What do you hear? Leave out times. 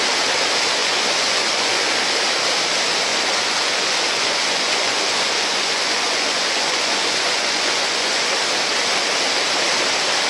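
Steady rushing of whitewater: a river running high on a dam release, pouring over a rocky ledge into a churning hole.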